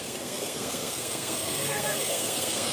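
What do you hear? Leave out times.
Ground fountain fireworks (flower-pot fountains) spraying sparks with a loud, steady hiss.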